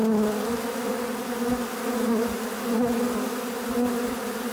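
Buzzing of a dense crowd of honeybees in a feeding frenzy: a steady hum with a few louder swells as single bees pass close.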